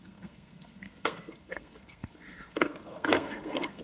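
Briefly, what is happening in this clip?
Asian elephant chewing and crunching watermelon, with irregular crunches.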